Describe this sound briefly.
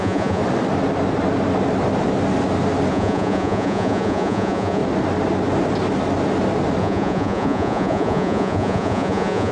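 A CNC shaping lathe for porcelain insulators and its hydraulic power pack running steadily. It is a constant machine hum with several steady tones under a loud, even rush of noise, with no pauses or changes.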